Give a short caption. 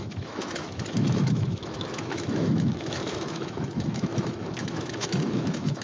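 Mountain bike riding fast down a dirt singletrack: the tyres hiss over dirt and fallen leaves, with irregular low thumps from bumps and wind buffeting the microphone.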